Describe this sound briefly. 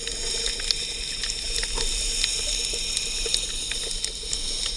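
Underwater sound heard through an action camera's waterproof housing.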